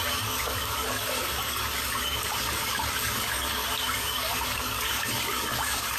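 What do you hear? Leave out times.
Bathroom tap running steadily into a sink while shaving lather is rinsed off a face.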